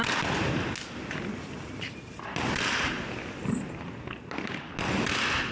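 Aerial fireworks bursting overhead: a series of sharp bangs and crackles at irregular intervals, the loudest about halfway through and about a second before the end.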